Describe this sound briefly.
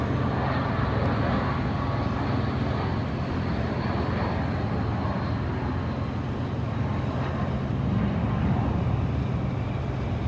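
A jet airliner passes low overhead.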